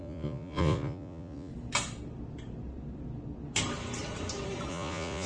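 A few knocks as the tilt-head stand mixer's head is lowered onto its steel bowl, the loudest about half a second in. Then, about three and a half seconds in, the mixer's motor switches on and runs steadily, beating eggs and oil together.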